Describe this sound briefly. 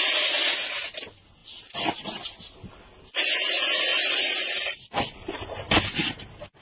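Dry grain, rice and red beans, pouring into the compartments of a wooden grain-dispenser cabinet.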